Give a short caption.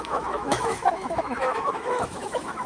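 A large flock of chickens clucking.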